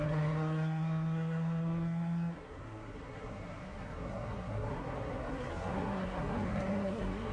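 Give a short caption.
A 1977 Porsche 911 race car's air-cooled flat-six, heard from inside the cockpit at racing speed.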